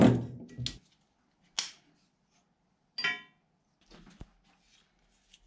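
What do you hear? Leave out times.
A handful of sharp metallic knocks and clinks as a pocket knife is worked on a steel block.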